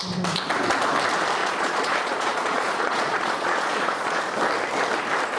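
A crowd applauding, dense clapping that starts a moment in and holds steady, thinning slightly near the end.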